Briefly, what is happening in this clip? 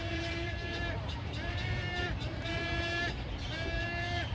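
Nesting herons calling.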